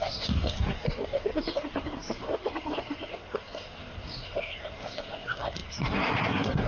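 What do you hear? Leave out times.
A pair of grey francolins (grey partridges) making soft, short clucking notes, over and over, while they feed.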